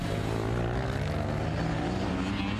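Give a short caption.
Motocross sidecar outfit's engine revving hard and easing off again and again as it is ridden round a dirt track, the pitch rising and falling with throttle and gear changes.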